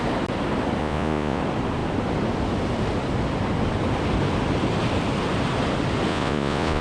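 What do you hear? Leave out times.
Ocean surf breaking and washing over rocks, a steady rushing, with wind on the microphone.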